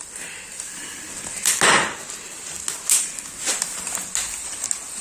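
A few scattered sharp clicks and knocks, the loudest about one and a half seconds in, over a quiet background.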